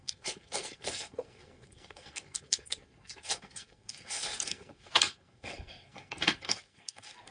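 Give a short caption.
Eating sounds at a table: irregular short clicks and smacks of chopsticks against plates and bowls, mixed with chewing and slurping of noodles.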